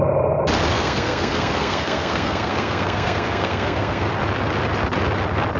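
Heavy wind rush on the microphone of a moving Harley-Davidson Breakout motorcycle, cutting in loud about a second in, with the V-twin engine running steadily low underneath.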